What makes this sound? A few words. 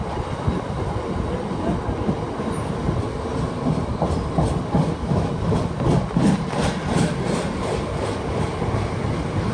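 freight train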